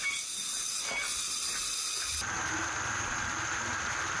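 Forest ambience: a steady high-pitched hiss with a few short faint chirps. About halfway through it changes abruptly to a softer, lower steady hiss with a thin, high, even whine above it.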